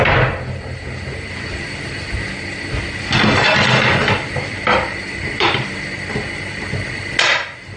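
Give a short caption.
Wooden spatula knocking and scraping against a frying pan as pieces of meat are broken up and stirred.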